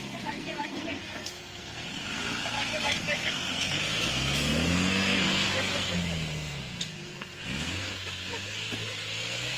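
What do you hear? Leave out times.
Off-road racing jeep's engine revving hard on a dirt course.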